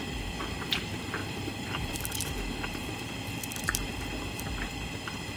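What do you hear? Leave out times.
A person chewing and breaking apart crisp air-fried roast potatoes by hand, heard close up as scattered soft clicks and squishy mouth sounds over a faint steady hum.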